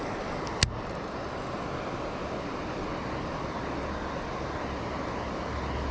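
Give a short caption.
A steady rushing noise.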